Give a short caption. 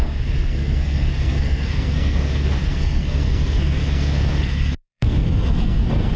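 Strong wind buffeting the microphone over rushing, splashing water, a steady low rumble.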